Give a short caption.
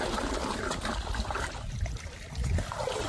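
Shallow river water splashing and sloshing irregularly as an arm gropes around inside a bamboo cone fish trap, feeling for trapped fish.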